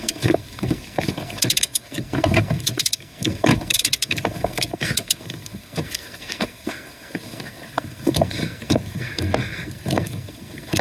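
A ratchet with a 12 mm socket unscrewing the bolt of a steering shaft's lower universal joint: irregular clicks and knocks of metal tool on metal, with handling bumps.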